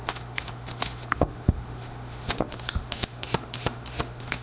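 Tarot cards being handled: picked up, slid and flicked together, making irregular crisp card clicks and slaps. A steady low hum runs underneath.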